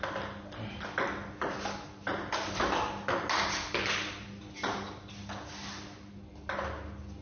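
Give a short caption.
Table tennis ball clicking on paddles and bouncing on the table in quick runs of serves and returns, during backspin serve practice.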